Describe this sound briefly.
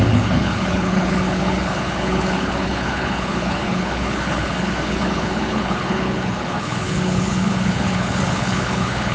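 Caterpillar 326F L excavator's diesel engine running steadily at idle.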